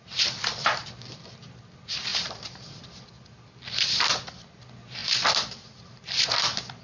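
Paper pages of a spiral-bound sketchbook being turned one after another: a short papery swish about every second, six in all.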